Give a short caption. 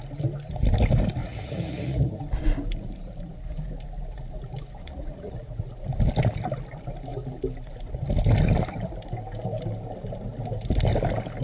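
Scuba diver breathing through a regulator underwater.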